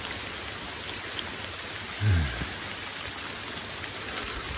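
Steady patter of rain on forest leaves, with scattered drop ticks. A short, low murmur of a man's voice comes about two seconds in.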